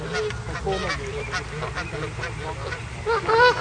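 Waterfowl calling in a run of short, repeated honks, bunched together and loudest near the end.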